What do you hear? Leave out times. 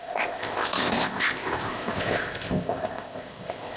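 A car tyre rolling over and crushing things on asphalt, in a series of short clips: first a long, loud crunch of romaine lettuce being flattened.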